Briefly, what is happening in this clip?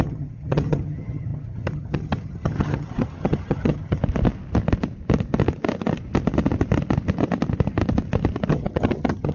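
Aerial fireworks bursting.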